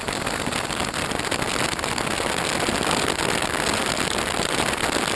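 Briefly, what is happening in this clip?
Wind rushing over a helmet-mounted camera while riding a BMW R1200RT motorcycle.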